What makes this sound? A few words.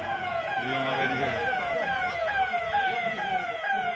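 police siren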